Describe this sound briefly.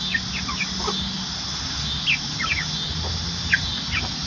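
Silkie chicks peeping: many short, high chirps that slide down in pitch, scattered all through.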